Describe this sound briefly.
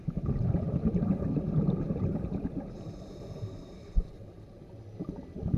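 Scuba diver breathing through a regulator underwater.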